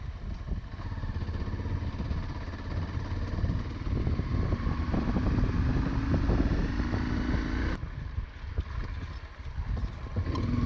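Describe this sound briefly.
A motorcycle being ridden.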